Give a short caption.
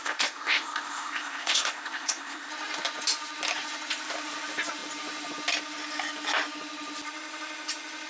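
Bandsaw running and cutting through a pine board.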